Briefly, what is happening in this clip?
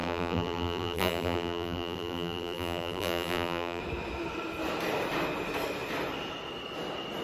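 R160A/R160B subway train pulling into the station and slowing to a stop: wheels rumbling and clacking over rail joints, a high steady squeal through most of it, and a whine falling in pitch as the train slows.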